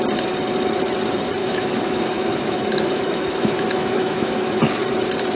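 Computer mouse clicking a handful of times, several as quick double clicks, over a faint steady electrical hum.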